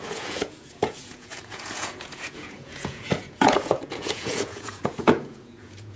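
Plastic wrap crinkling and tearing as a sealed trading-card box is cut and opened, with several sharp taps and knocks from the cardboard box being handled.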